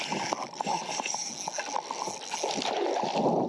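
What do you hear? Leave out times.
Lake water splashing and sloshing, first a short spell.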